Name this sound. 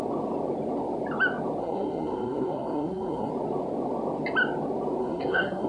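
cockatiel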